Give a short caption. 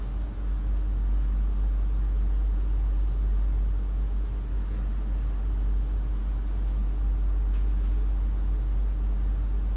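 Steady low hum and rumble in the cab of a VIRM double-deck electric train standing still at a platform, with a steady mid-pitched tone from its running onboard equipment. A couple of faint ticks.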